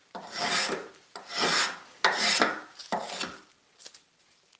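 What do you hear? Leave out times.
Veritas flat bottom spokeshave taking shavings from a walnut practice piece, held skewed to the cut.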